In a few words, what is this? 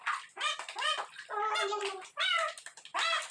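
cat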